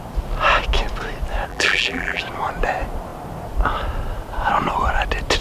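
A man whispering in short phrases, close to the microphone.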